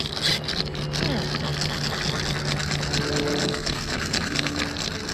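Fishing reel being cranked steadily to reel in a hooked fish, its gears giving a whirr with rapid faint ticking.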